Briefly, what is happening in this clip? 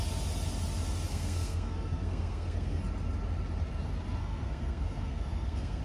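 Freight train hauled by a Medway class 335 diesel locomotive approaching and passing close by.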